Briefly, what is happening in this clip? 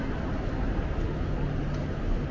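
Busy pedestrian street ambience: a steady low rumble of city background noise with the voices of passers-by.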